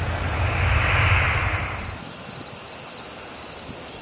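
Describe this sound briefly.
A Mitsubishi CRJ-900 regional jet touches down and rolls out on the runway.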